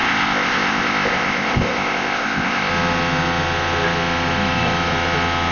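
Loud, steady hum and rush of a ramen shop kitchen's equipment, with several steady tones held throughout. A single light knock comes a little under two seconds in.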